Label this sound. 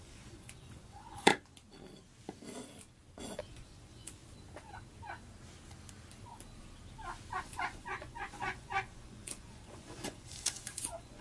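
poultry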